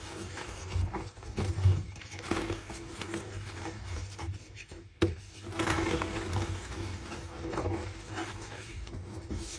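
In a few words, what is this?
gym chalk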